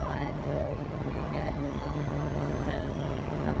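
A woman's short exclamations and laughter over a steady low rumble of metro station noise.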